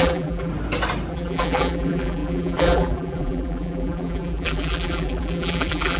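Two sharp knocks, the louder about two and a half seconds in, with a few lighter taps, then a plastic bag crinkling as it is handled and cut open with scissors.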